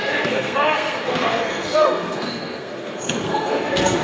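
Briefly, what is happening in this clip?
A basketball being dribbled and sneakers squeaking on a hardwood gym floor, heard under the voices of a crowd in an echoing gym.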